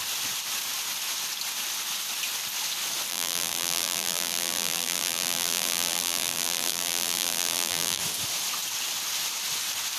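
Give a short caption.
Hailstorm of small hailstones mixed with rain, falling steadily as an even hiss.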